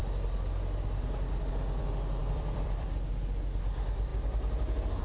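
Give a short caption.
Semi truck's diesel engine and road noise, a steady low drone while the truck drives along.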